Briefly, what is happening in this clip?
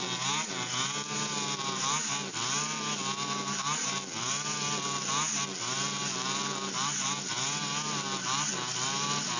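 Stihl FS 120 brush cutter's two-stroke engine running under load while cutting grass, its pitch wavering up and down continuously as the head swings through the growth.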